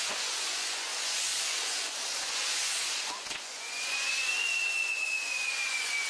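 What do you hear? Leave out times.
Spinning fire wheels on a castillo fireworks tower, their spark jets giving a steady, loud hiss.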